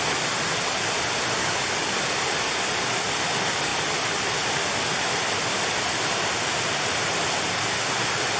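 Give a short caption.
Jungle waterfall and river cascade rushing over rocks, a steady, unbroken rush of water.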